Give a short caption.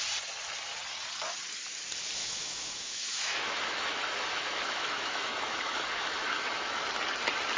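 Sliced pork and garlic sizzling in oil in a wok, with a metal ladle scraping and clicking against the pan as it is stir-fried.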